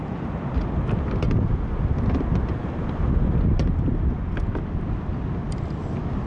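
Water rushing and sloshing around a fishing kayak's hull as it moves through churned, foamy water, with wind on the microphone. Sharp clicks and ticks come every half-second to second through the steady rush.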